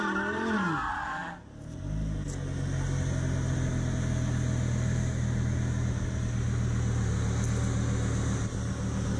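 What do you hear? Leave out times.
Audi R8 V10 plus's naturally aspirated V10 held at high revs during donuts, its pitch rising and falling over and over while the rear tyres spin and squeal on concrete.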